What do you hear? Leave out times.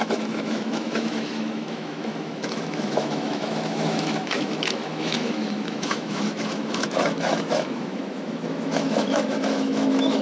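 Small paint roller working thick textured cement paint onto a wooden speaker box and dipping into a plastic bucket, giving scattered soft scrapes and clicks.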